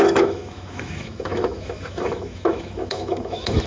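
A small metal pan clanks and rings as it is set on a gas stove's burner grate, followed by a few sharp clicks and knocks of handling near the end.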